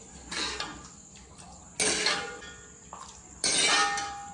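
Steel ladle clinking against a metal kadai and a stainless steel bowl as thick pickle is ladled from one into the other. Four short clinks, the loudest about two and three and a half seconds in, each ringing briefly.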